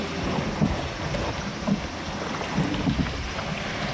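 River water rushing around an open canoe in a fast current, with wind noise on the microphone and a few brief knocks about a second apart.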